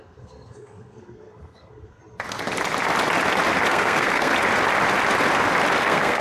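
Recorded crowd applause that cuts in abruptly about two and a half seconds in and stays loud and steady.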